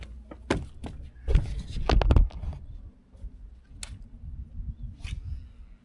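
Knocks and rattles of fishing gear being handled, with a heavier cluster of thumps about one to two seconds in, over a faint steady low hum.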